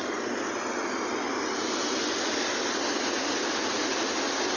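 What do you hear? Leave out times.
Muddy floodwater rushing over the spillway of a full açude (a small reservoir dam) as it overflows, a steady rush with no break.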